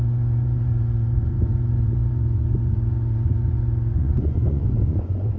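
Motorboat engine running at a steady pitch. About four and a half seconds in, a rough, gusty rushing takes over and the engine note drops slightly.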